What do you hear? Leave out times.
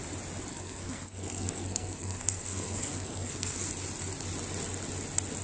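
Patin fish grilling with its seasoning paste on, sizzling steadily with a few faint clicks and pops.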